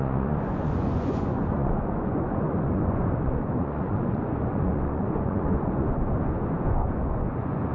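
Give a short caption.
Fast river whitewater rushing and splashing around a kayak, a loud steady rush of water close to the microphone.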